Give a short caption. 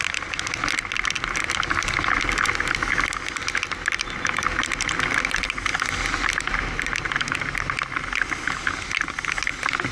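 Heavy rain striking a camera on a moving motorbike: a dense, uneven crackle of drop hits over steady road noise on a wet road.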